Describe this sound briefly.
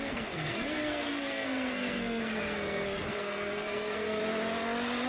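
A 1996 Volvo 850 BTCC race car's naturally aspirated 2-litre five-cylinder engine under racing load.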